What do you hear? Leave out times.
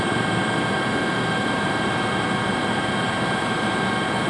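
Helicopter engine and rotor noise, running steadily with a constant high turbine whine. The low rumble grows louder and falls back several times.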